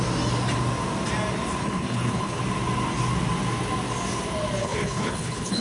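Sydney Trains Waratah electric train slowing into a platform, its motor whine falling steadily in pitch as it brakes, over a steady electrical hum and a high steady tone.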